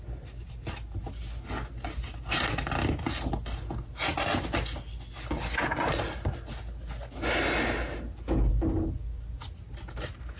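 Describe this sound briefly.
Pages of a thick paperback book being leafed through: an irregular run of short, papery swishes and flutters.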